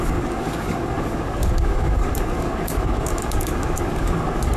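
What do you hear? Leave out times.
Thin plastic wrapper crinkling and crackling as a kneadable eraser is unwrapped by hand.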